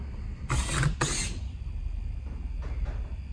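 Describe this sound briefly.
Servo motors of a 3D-printed Rubik's Cube solving robot whirring briefly as the grippers move the cube between photos.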